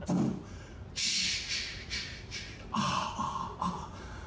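A man making short non-word vocal noises into a handheld microphone: a few separate grunts or gasps and a sharp, hissing breath about a second in.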